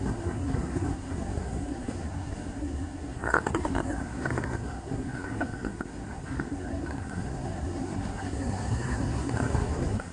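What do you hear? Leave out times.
A motorcycle running at road speed: a steady engine drone with road noise, and short clusters of faint clicks now and then.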